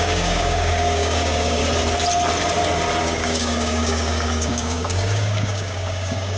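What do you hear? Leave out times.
Rolls-Royce engine idling steadily.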